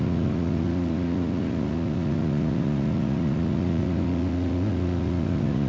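Steady electrical mains hum with tape hiss on an old archive video recording: a low buzz with evenly spaced overtones that does not change at all.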